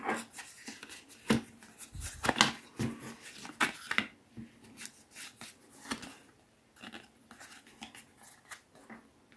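Paper perfume sample card being handled and folded open in the hand: dense crackling and crinkling of thin card for about four seconds, then sparser crinkles and small taps.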